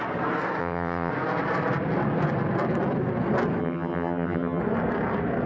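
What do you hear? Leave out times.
F-16 fighter jet flying past overhead.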